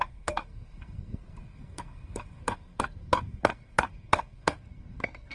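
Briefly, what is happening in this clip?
A claw hammer tapping a small metal piece held against a wooden board.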